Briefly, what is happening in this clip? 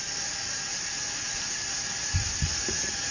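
Small electric motors and plastic gearing of a LEGO Technic radio-controlled mobile crane whining steadily in several runs.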